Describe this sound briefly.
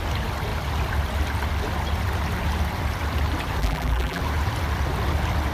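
Creek water flowing steadily.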